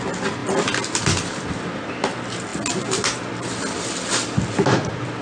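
Hands handling and unwrapping a cellophane-wrapped trading-card box: soft scattered rustles of plastic wrap and light taps of the cardboard box, the loudest tap about four and a half seconds in.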